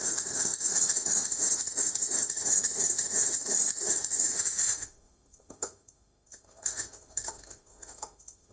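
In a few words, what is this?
sewing machine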